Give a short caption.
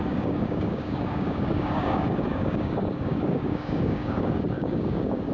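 Jet airliner engines running on landing approach: a loud, steady rushing noise with a constant hum underneath.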